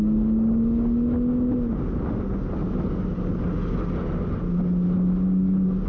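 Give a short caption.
BMW Z4 roadster engine accelerating through the gears, with heard from the open-top cabin.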